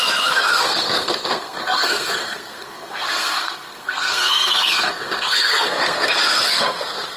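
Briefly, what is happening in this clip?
Traxxas Slash RC short-course truck's electric motor and drivetrain whining in repeated bursts, the pitch rising and falling as it accelerates and slows, with tyres spinning and spraying loose sand. It pauses briefly a few times between runs.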